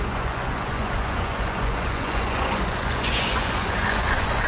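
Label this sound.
model tram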